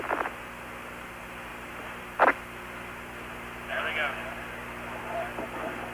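Hiss and steady hum of the NASA mission radio loop between calls. A short burst comes about two and a half seconds in, and faint voices are heard around four seconds.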